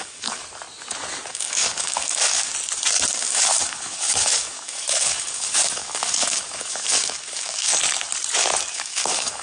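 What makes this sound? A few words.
footsteps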